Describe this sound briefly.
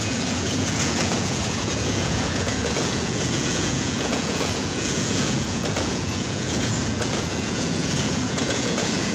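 Double-stack intermodal container cars of a long CSX freight train rolling past close by: a steady rumble and clatter of steel wheels on the rails.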